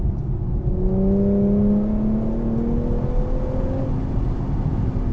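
Infiniti Q50's engine pulling under acceleration, its note rising steadily in pitch for about three seconds from a second in, then easing off. It is heard inside the cabin over a constant low road rumble.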